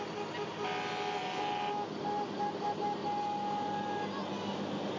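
Fire truck horns sounding as the parade trucks pass: one long blast about a second in, then a run of short toots and another long blast. Steady truck engine and road noise runs underneath.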